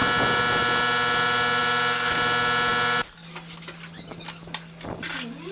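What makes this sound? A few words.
machine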